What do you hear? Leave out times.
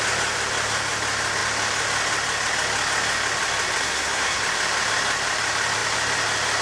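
JR East KiHa 110 series diesel railcar standing with its diesel engine idling: a steady low hum.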